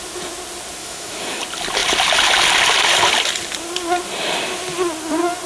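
Insects buzzing close by, their whine wavering in pitch. In the middle, water splashes for about two seconds as a black bear wading in a pond moves her head in the water.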